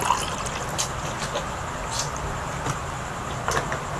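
Close-up eating sounds: chewing and lip smacking, with a few short sharp clicks scattered through, the loudest at the very start.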